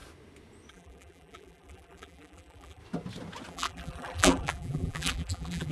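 Geo Metro car door being opened and shut: quiet for about three seconds, then rustling and movement, a sharp thud of the door closing about four and a half seconds in, and another knock about a second later.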